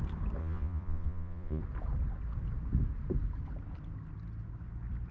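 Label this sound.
duck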